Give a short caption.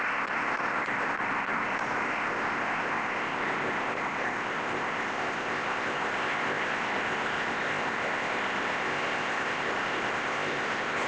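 Large audience applauding steadily.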